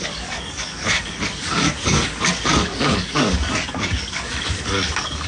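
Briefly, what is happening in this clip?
Puppy making quiet, short play growls and whines as it jumps up and tugs at a hand.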